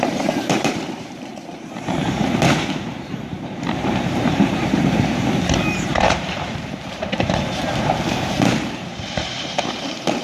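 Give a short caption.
Fireworks exploding.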